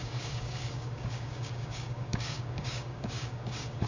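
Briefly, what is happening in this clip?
Ink blending brush rubbing over a paper stencil and cardstock in quick, repeated short strokes, with a steady low hum underneath and a few light clicks.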